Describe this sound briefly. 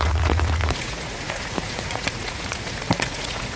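Rain falling on wet bush, many separate drops pattering and ticking on leaves and leaf litter.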